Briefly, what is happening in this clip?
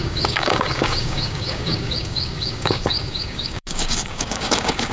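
A knife cuts through the skin of a plucked raw poultry carcass and hands pull the body open and handle the wet innards, making a long run of irregular wet clicks and crackles.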